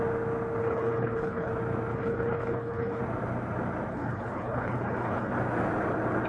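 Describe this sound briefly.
Volvo FM truck's diesel engine running at low speed, heard from inside the cab as a steady hum with road noise.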